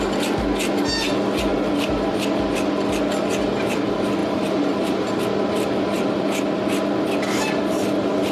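Repeated slicker-brush strokes through a poodle's curly coat, about two a second, as tangles and mats on the chest are brushed out. A high-velocity dog dryer hums steadily and low underneath.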